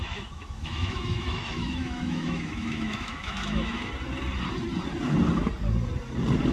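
Off-road 4x4 engine revving under load, its pitch rising and falling and getting louder toward the end.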